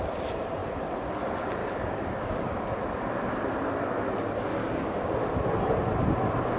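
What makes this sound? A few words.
helicopter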